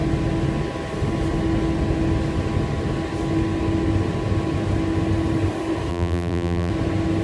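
Inside a moving passenger train: a steady low rumble with a constant hum as it runs slowly along a station platform.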